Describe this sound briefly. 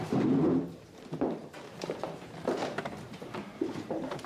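Café room sound: indistinct background chatter with scattered knocks and clicks of movement and tableware.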